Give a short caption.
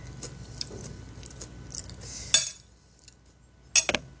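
Close-up eating sounds: a metal spoon clinking and scraping on a plate as fried rice is scooped up, with chewing in between.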